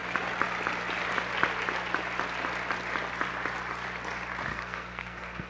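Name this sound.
audience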